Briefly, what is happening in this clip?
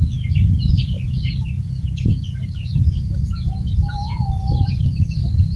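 Farmyard poultry calling.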